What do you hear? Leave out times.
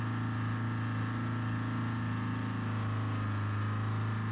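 The Oliver 1950's Detroit Diesel 4-53 two-stroke diesel engine running steadily as the tractor drives over a field.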